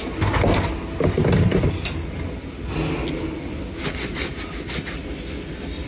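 Kitchen containers being handled while a pot is seasoned: one sharp knock about half a second in, then a quick run of smaller knocks and clatter, followed by light rustling and faint clicks.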